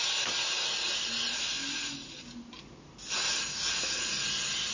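Aerosol hairspray can spraying at the hairline in two long hissing bursts, each about two seconds, with a pause of about a second between them.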